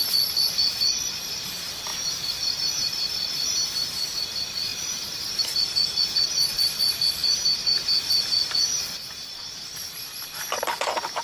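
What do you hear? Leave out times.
Insects chirping in steady high, pulsed trains.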